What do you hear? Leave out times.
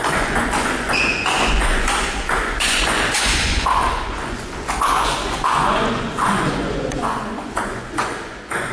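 Table tennis rally.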